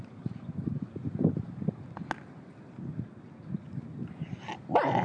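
A stray mother dog gnawing a bone, with irregular chewing noise and a few sharp cracks. About four and a half seconds in she breaks into a loud, rough growl that carries on to the end: a warning to another dog to keep away from her food.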